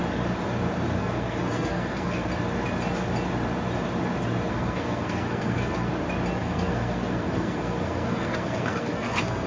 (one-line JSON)
{"title": "Catalpa Ave, Flushing, NY, USA - Tina's Laundromat", "date": "2022-03-06 18:10:00", "description": "Laundromat ambience in Ridgewood, Queens.", "latitude": "40.70", "longitude": "-73.90", "altitude": "28", "timezone": "America/New_York"}